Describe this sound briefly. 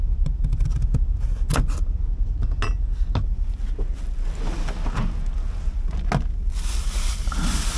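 Kitchen handling in a small space.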